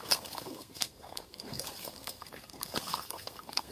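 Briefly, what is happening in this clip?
Fagum Stomil rubber waders squelching and sloshing in thick mud and muddy water as the legs shift, with irregular wet sucking and splashing sounds.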